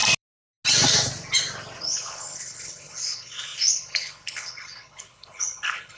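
Many short, high chirps and squeaks, a few each second, with pauses between them. They follow a brief cut-out and a burst of noise about half a second in.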